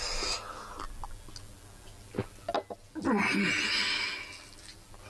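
Close-up eating sounds of a person chewing meat and rice with wet mouth clicks, and a short breathy vocal sound falling in pitch about three seconds in.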